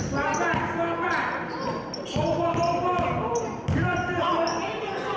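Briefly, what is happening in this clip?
A basketball dribbled on a gym floor, bouncing repeatedly, against voices of players and spectators calling out throughout, echoing in the hall.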